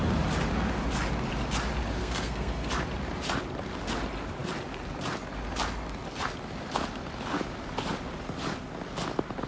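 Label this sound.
footsteps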